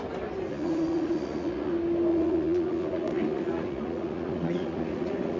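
VR Dm7 'Lättähattu' diesel railbus running along the track, a steady rumble of engine and wheels on rail. A single steady tone joins it about half a second in and holds until near the end.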